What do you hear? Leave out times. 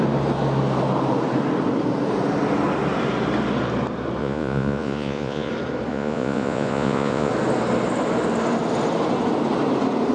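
Electric hair clipper buzzing steadily as it cuts a man's hair, over a steady background rumble.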